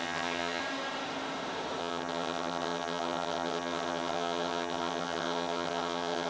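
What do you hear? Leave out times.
Loud, steady machinery drone in an offshore oil platform's wellhead and process area.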